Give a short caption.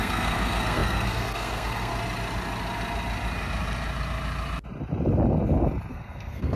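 Farm tractor's diesel engine running steadily.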